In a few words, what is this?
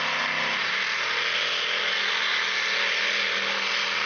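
tractor engine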